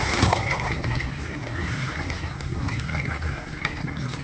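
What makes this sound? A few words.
wind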